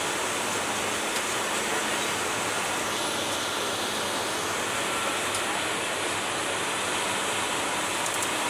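Steady rush of airflow and engine noise heard inside the cockpit of a Bombardier Global 6000 business jet on final approach, with a faint steady whine over it.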